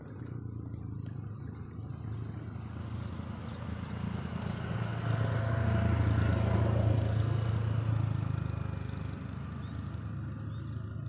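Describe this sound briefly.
A motor vehicle passing by.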